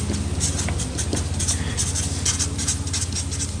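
Felt-tip marker writing capital letters on paper: a run of faint, short scratchy strokes over a low steady hum.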